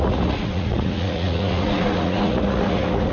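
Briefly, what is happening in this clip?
de Havilland Canada DHC-3-T Turbo Otter floatplane's turboprop at full power on its takeoff run.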